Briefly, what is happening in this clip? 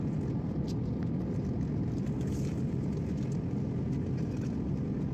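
Jet airliner cabin noise: a steady low rumble of engines and rushing air, with the wing flaps extended.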